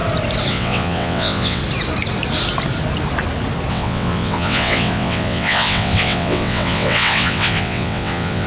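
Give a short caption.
Birds chirping now and then.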